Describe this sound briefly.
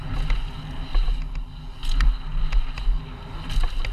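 Wind buffeting an action camera's microphone as a mountain bike descends a dirt singletrack at speed, with a rumbling, surging low noise and frequent sharp clicks and knocks from the bike rattling over the bumps.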